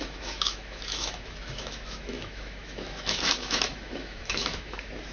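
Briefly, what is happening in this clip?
Crunchy potato chips being bitten and chewed: an irregular run of short, sharp crunches, a few louder ones among them.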